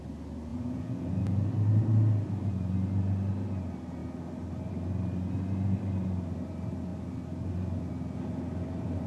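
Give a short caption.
Vehicle engine running as it is driven off road on two deflated tyres carried by run-flat inserts.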